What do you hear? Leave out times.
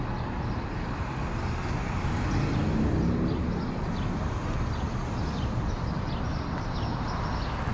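City street traffic: a steady rumble of motor vehicles.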